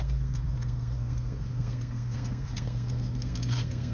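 A steady low hum with many small, irregular clicks and taps over it.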